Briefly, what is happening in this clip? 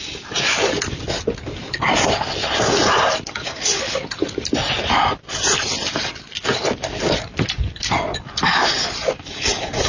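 Two people slurping and chewing hot pot noodles and greens from bowls of broth: irregular wet slurps and chewing noises.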